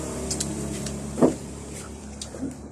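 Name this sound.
vehicle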